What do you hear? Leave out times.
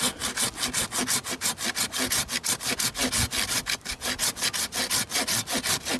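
Hand pruning saw cutting through a live peach tree branch with steady, rapid back-and-forth strokes.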